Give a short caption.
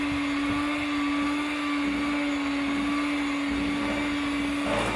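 Electric hand mixer running steadily at one speed, its beaters turning in brownie batter in a glass bowl.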